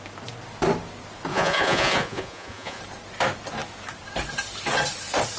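A metal spoon knocking and scraping against an aluminium cooking pot of stew: a sharp knock about a second in, a run of clattering around two seconds, then more knocks and scraping toward the end.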